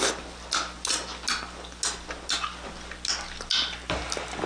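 Close-up mukbang eating sounds of king crab meat being chewed, heard as a run of sharp, irregular wet smacking clicks, about two or three a second. A soft low thump comes about four seconds in as crab legs are handled.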